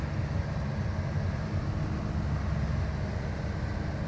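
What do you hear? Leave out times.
Bus engine and tyre noise heard from inside the driver's cab at highway cruising speed: a steady low drone.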